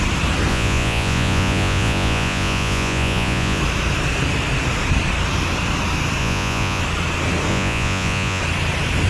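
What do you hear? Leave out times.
Water jet from an 8 gpm pressure washer wand hissing steadily as it rinses siding and a wooden deck, with a steady low hum underneath.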